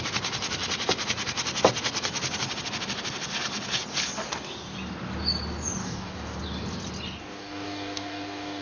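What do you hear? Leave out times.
A soft detailing brush scrubbing grime and moss out of a car's window rubber seals: a light scratchy hiss with scattered small clicks and taps.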